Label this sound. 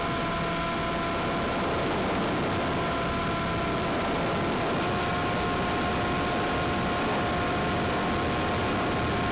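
model airplane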